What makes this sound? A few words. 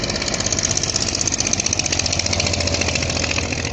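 aircraft engine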